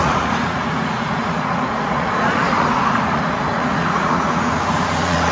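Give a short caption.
Metro train running.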